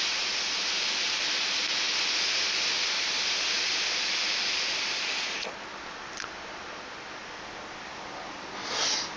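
Long, steady hiss of air drawn through the wide-open airflow holes of an Enigma e-cigarette atomizer over a firing 0.5-ohm coil, cutting off after about five and a half seconds. A single click follows, then a short breathy puff near the end.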